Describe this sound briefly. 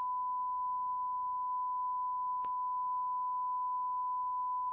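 Steady 1 kHz line-up reference tone recorded with the colour bars at the head of a videotape master.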